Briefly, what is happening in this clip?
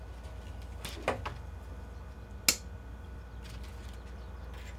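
Hand-work noises.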